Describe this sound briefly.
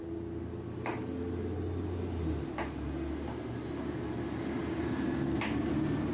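A steady low mechanical hum, like a running motor, with four sharp knocks spread unevenly across it.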